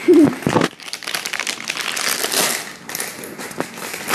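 Crinkling and rustling of a popcorn bag being handled, a run of irregular crackles with one sharp loud crackle about half a second in.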